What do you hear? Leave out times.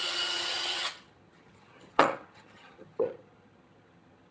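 Cordless drill boring two holes through a wooden box lid.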